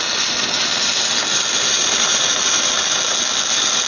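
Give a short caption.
Battery-powered wire-feed (MIG) welding arc.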